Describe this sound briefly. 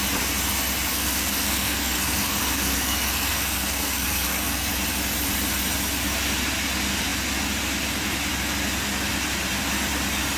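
A machine running steadily: a motor's low hum under a constant hiss.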